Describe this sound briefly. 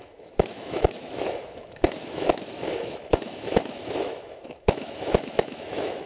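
Gunshots fired in quick strings during a timed 3-gun competition stage.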